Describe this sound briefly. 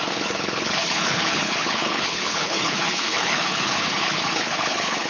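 Single-cylinder vertical-shaft lawnmower engine, laid on its side to run as a horizontal-shaft engine, running steadily and evenly; it keeps running in this position without seizing.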